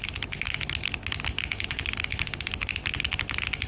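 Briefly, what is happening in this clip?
Steady typing on a Dots87 mechanical keyboard fitted with Clould switches, a polycarbonate plate and GMK Oblivion keycaps: a continuous run of key clacks.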